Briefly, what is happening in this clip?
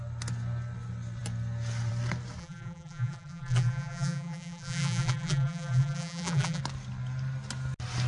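Stems of wild greens snapped off by hand, with leaves rustling: a scatter of sharp snaps throughout, over a steady low hum.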